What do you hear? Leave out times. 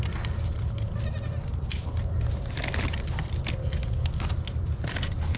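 Goats bleating faintly.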